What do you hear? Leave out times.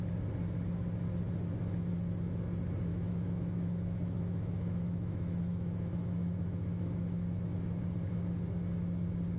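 Diesel-electric banking locomotive's engine running steadily with a deep, even drone, with a thin steady high whine over it.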